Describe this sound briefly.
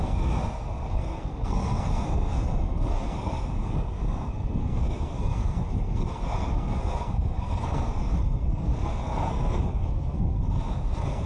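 Wooden dog sled moving fast over glacier snow: a steady hiss from the runners, with wind buffeting the microphone.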